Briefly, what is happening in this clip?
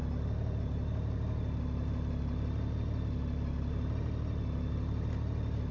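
A 2014 Honda Valkyrie's 1832cc flat-six engine running steadily while the motorcycle is ridden.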